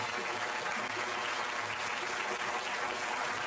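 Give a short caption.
Studio audience applauding steadily, a dense, even clapping that holds level throughout.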